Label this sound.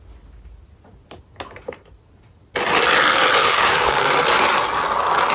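toy car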